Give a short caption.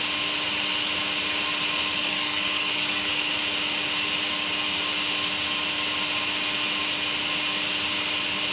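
Steady machine whir from a motor running continuously, with a constant low hum and a hiss over it.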